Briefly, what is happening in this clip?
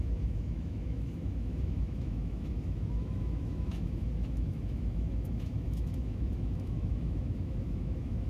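Steady low rumble inside the cabin of an Airbus A321 airliner descending on approach: engine and airflow noise heard through the fuselage.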